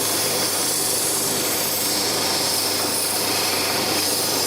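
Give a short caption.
Steel hammer head held against a spinning abrasive sanding disc, giving a steady high grinding hiss as the old rust and scale are ground off the face.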